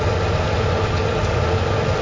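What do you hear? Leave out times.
Steady low hum and hiss from the stove while covered pots of mussels steam.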